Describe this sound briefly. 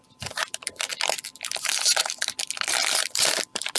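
A sealed trading-card box being torn open by gloved hands: irregular bursts of tearing and crinkling of the wrapper and cardboard, with short pauses between them, as the lid is opened and the stack of cards pulled out.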